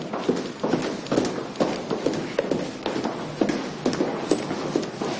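Brisk footsteps of hard-soled shoes on a hard, polished corridor floor, a quick even stride of about two to three steps a second.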